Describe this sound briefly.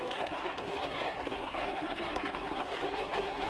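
Water trickling steadily into a garden pond from its spout, with a faint steady hum underneath.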